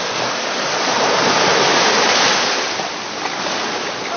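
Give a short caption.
Small sea waves breaking and washing up a sandy shore.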